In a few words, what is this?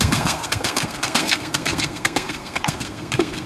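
horse hooves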